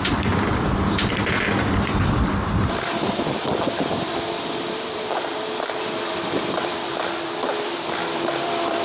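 A 6cc hit-and-miss model petrol engine being spun over by hand at its flywheel and not yet firing: irregular light metallic clicks and clacks from its moving parts, a couple a second.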